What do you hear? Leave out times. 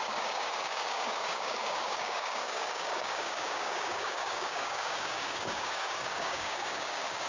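Waterfall water rushing steadily down and over rock slabs.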